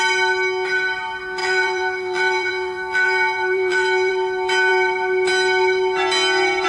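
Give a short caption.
Church bells ringing.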